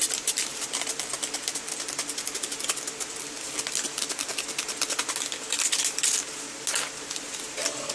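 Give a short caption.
Scattered soft clicks, taps and rustles of stiff coloured card paper being handled, folded and pressed by hand.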